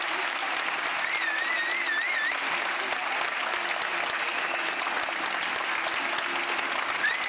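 Large crowd applauding steadily, with someone whistling loudly over it twice: a warbling whistle about a second in and a longer held whistle near the end.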